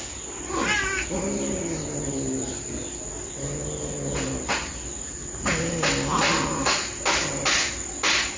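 Cats mating: low, drawn-out yowls that rise and fall in pitch, again and again. In the second half a run of sharp clicks, about two or three a second, comes in and is the loudest sound.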